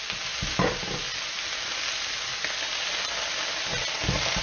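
Chopped vegetables sautéing in hot oil in a frying pan, a steady sizzle, with a few knocks and scrapes of a plastic spoon stirring them in the pan, about half a second in and again near the end.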